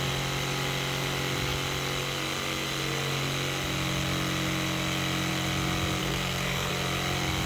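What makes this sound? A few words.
jigsaw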